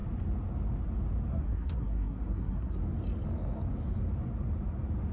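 Steady low rumble of road and engine noise inside a moving car's cabin, with one short click about one and a half seconds in.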